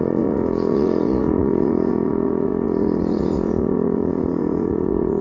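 Siemens-Schuckert E57 electromechanical civil-defence siren sounding a steady, even tone, with birds chirping briefly a few times above it.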